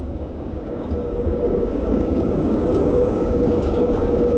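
An old tram passing close by: the rumble of its wheels on the rails, with a steady whine that grows louder from about a second in as it draws near.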